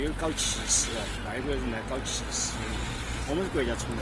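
A man speaking Chinese in conversation, in short phrases, over a steady low rumble.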